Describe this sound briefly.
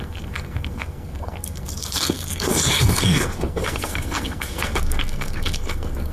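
A person eating, close to the microphone: repeated biting and chewing with crunchy bites.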